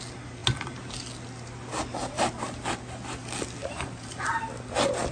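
Kitchen knife cutting and scraping through the thick peel and pith of a grapefruit, in short, irregular rasping strokes, with a sharp click about three quarters of half a second in.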